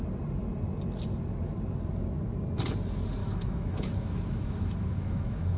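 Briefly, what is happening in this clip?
A car driving in city traffic, heard from inside the cabin.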